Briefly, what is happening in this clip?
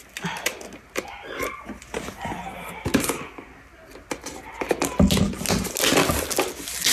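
Plastic shrink wrap being torn off a boxed watercolor paint set and crumpled, after a few light clicks and taps.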